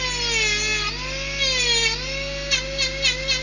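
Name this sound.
rotary tool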